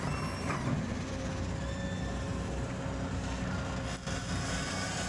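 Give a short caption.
JCB tracked excavator's diesel engine running steadily while its bucket digs into and scrapes through sand and gravel, with scattered knocks and scrapes of stones against the steel bucket.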